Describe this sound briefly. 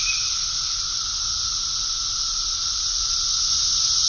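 Cicadas singing in chorus.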